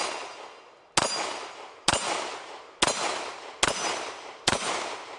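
A Sig P229 pistol in .40 Smith & Wesson fired six times, a little under a second apart, at steel plate targets. Each shot is followed by a ringing tail that fades, with the plates clanging as they are hit.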